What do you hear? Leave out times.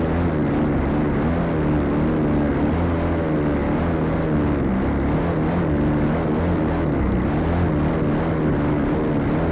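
Propeller engine of an aerobatic plane running steadily in flight, its pitch wavering slightly, with air rushing over the wing-mounted camera.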